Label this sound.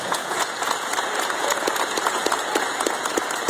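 applause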